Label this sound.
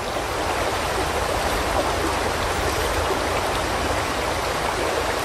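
creek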